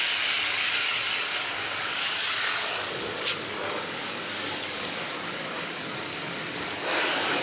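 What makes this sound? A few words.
dog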